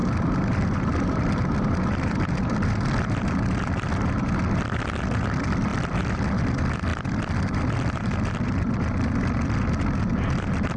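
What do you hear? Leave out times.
Steady wind rush over a Sony HDR-AS100V action camera's microphone as a mountain bike descends a dirt road at about 25 to 40 km/h, mixed with the low rumble of the tyres rolling on the dirt.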